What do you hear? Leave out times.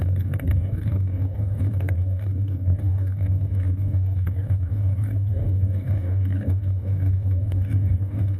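Steady low rumble of a moving bicycle on pavement: tyre and road vibration and wind, carried up through a seat-post-mounted GoPro Hero 2 in its housing, with faint scattered ticks.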